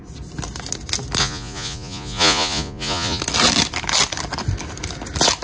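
Foil wrapper of a Topps baseball card pack being torn open by hand: irregular bursts of crinkling and tearing that start about half a second in.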